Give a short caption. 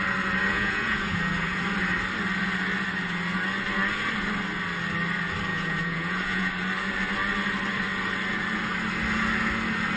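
Snowmobile engine running under way, heard from the rider's seat: a steady drone that steps up in pitch a few times.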